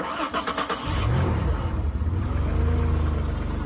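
Car engine being started: the starter cranks with a fast run of clicks, the engine catches about a second in, revs briefly and settles to a steady idle.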